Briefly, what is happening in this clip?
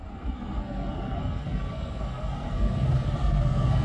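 A Class 66 diesel locomotive passes at speed hauling a freight train.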